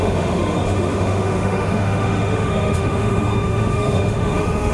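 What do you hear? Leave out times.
JR West 201 series armature-chopper electric train running, heard on board. Steady high whines sit over a low running rumble.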